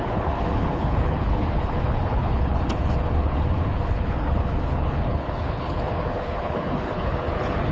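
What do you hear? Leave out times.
City road traffic at a junction: engines running and vehicles moving past, a steady rumble with no sharp events.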